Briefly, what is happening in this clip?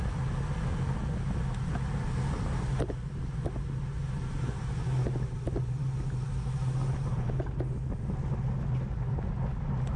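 Steady wind rushing over the microphone and road rumble from a racing bicycle at speed, with scattered small clicks and knocks from the bike.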